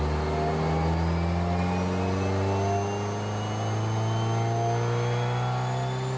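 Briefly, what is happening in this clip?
Turbocharged BMW M42 four-cylinder in an E30, run at full throttle on a chassis dyno.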